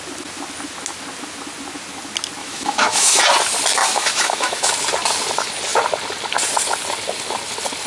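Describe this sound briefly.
Cooking over a wood fire, with a wok of fish.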